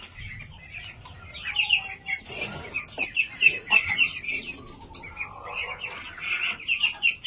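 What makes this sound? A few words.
duck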